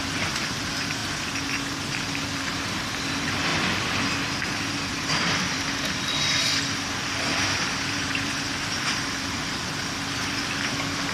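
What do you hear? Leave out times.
Automatic glass bottle washer and its bottle conveyor running: a steady machine hiss with a faint hum, and a few sharp clinks of glass bottles knocking together on the infeed.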